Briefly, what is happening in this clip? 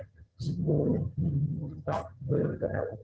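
Indistinct voices talking, quieter than the speech at the microphone and broken into short phrases.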